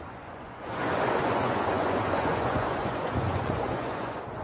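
A wave rushing in over rocks, a loud hiss of surf that swells about a second in and eases off near the end.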